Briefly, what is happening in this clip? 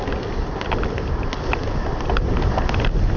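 Wind blasting over the microphone of a longboarder riding downhill fast, mixed with the rumble of longboard wheels on asphalt.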